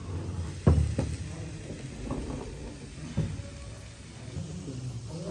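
A heavy wooden serving platter set down on a wooden restaurant table with a sharp knock about half a second in, then a second knock and a few lighter clatters of serving utensils, over a steady low background hum.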